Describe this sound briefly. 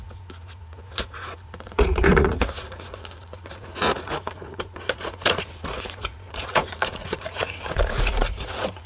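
A cardboard package being cut and torn open and its clear plastic clamshell packaging handled: scattered rustles, scrapes and clicks.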